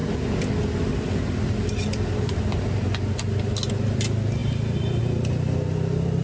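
Steady rumble of passing road traffic, with a heavier engine rumble building through the second half as a large vehicle goes by. A few light clinks of a spoon and fork against the noodle bowl come in the first half.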